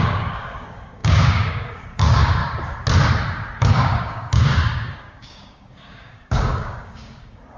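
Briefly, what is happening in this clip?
A basketball striking the rim and backboard and bouncing on the gym floor again and again as free throws are shot in quick succession. Each hit is a heavy thud that echoes around the hall.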